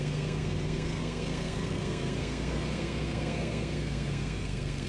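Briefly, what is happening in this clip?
Engine of an MTD-built Yardworks two-stage walk-behind snowblower running while clearing snow, its pitch repeatedly dipping and recovering as it takes on snow.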